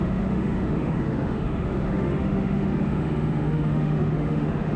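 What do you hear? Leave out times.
Steady road and engine noise of a car driving at highway speed, heard from inside the cabin as a continuous low rumble.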